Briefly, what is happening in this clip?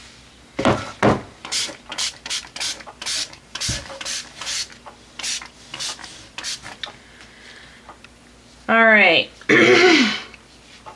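Repeated short squirts from a finger-pump ink spray bottle (Lindy's Stamp Gang Buccaneer Bay Blue) misting onto a canvas, each a brief hiss, at irregular intervals.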